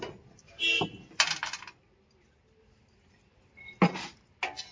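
Sharp knocks and clanks in a few short clusters: one at the start, a quick run of them about one and a half seconds in, and two more near the end, with quiet between.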